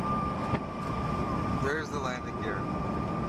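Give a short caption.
Steady cabin noise of a Bombardier CRJ-900 on approach: its rear-mounted turbofans and the rush of air.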